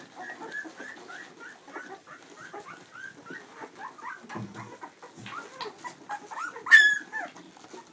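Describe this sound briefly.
A litter of two-week-old Clumber spaniel puppies squeaking and whimpering continuously while suckling, many small overlapping cries.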